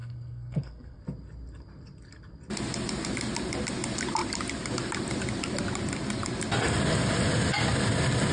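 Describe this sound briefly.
Food sizzling in a hot frying pan on a gas stove while greens are stirred with a wooden spatula, steady after a quiet start, with a run of light taps and clicks early on.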